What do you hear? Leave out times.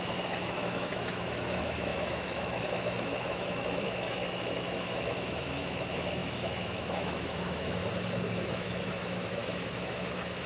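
Aquarium pumps humming steadily with water bubbling and trickling in the tanks.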